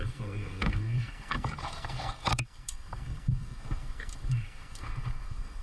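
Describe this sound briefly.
Metal climbing gear clinking and clicking as a cam and its carabiner are handled and placed in a rock crack.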